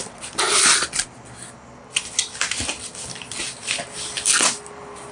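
Cardboard shipping box being opened by hand and its white wrapping rustled as a book is drawn out: a run of papery rustles and scrapes, with a louder crackle about a second before the end.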